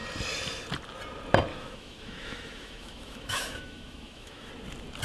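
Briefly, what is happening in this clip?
Cleaver slicing a block of cooked beef on a wooden chopping block. It comes as a few separate strokes.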